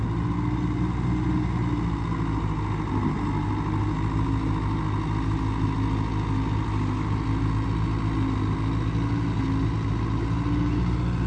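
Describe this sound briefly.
Mitsubishi BD2E small crawler bulldozer's diesel engine running steadily as it pushes dirt with its blade.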